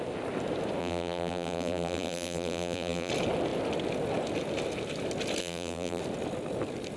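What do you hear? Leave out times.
Riding noise from a mountain bike ridden fast on sandy dirt trail: wind buffeting the bike-mounted camera's microphone over the rumble and rattle of knobbly tyres and the bike, with scattered sharp clicks.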